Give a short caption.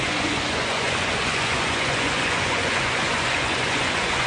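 Water rushing steadily over and through the wedgewire of a Coanda intake screen.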